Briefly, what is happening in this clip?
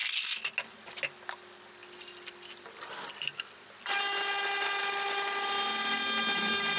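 Small steel screws clinking and rattling as they are handled, in several bursts.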